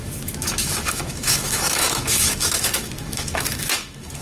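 Scissors cutting paper, with irregular small snips and the crinkle of the paper being handled, and one sharp click about four seconds in.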